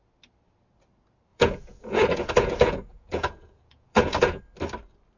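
The starter motor of a 1997 Sea-Doo GTX's 787 two-stroke engine, fed power directly, cranks in three short loud bursts, the first the longest. The starter turns on direct power, which points to a bad starter solenoid.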